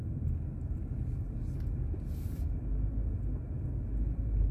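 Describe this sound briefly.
Steady low rumble of a car's engine and tyres heard from inside the cabin while it drives at low speed.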